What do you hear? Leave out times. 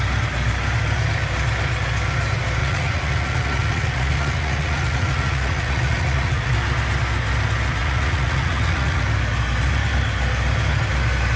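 Modified 1988 Mustang GT's 306 cu in small-block Ford V8, fitted with a Trick Flow cam, long-tube headers and Mac pro-dump mufflers, running at idle on a tune that still needs professional work.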